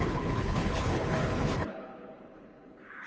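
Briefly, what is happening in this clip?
A loud rolling rumble.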